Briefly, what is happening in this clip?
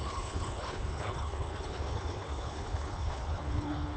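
ParkZone Extra 300 RC plane's electric motor and propeller buzzing faintly in flight over a steady low rumble.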